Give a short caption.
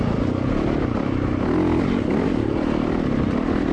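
Yamaha YZ450FX dirt bike's single-cylinder four-stroke engine running hard on a trail, heard from the saddle, its pitch rising and falling with the throttle.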